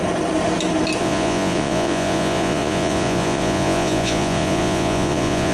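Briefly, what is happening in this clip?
Metal lathe running with a steady hum.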